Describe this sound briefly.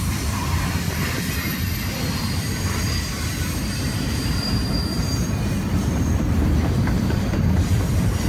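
Double-stack intermodal well cars rolling steadily past: a continuous rumble of steel wheels on rail, with brief high wheel squeals now and then.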